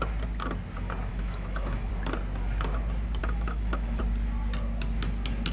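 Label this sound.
stirring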